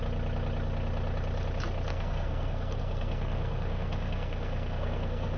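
Kubota compact tractor's diesel engine idling steadily, with a few light knocks as a log is turned on a wooden rack.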